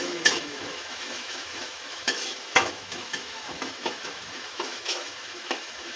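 Metal spatula scraping and clinking against a metal kadai as chicken curry masala is stirred, in irregular strokes over a steady sizzle of frying oil.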